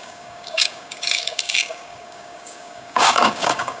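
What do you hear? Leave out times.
Hands pulling old rubber bands off a die-cast Matchbox toy car and handling its plastic packaging.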